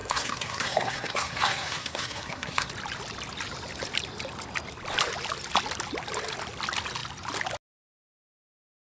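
Pool water splashing and sloshing as a swimmer treads water with an eggbeater kick, with many small irregular splashes. It cuts off suddenly about seven and a half seconds in.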